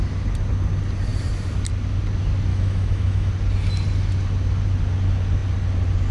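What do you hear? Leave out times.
A steady low rumble throughout.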